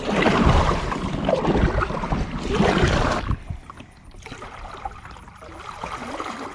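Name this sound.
kayak paddle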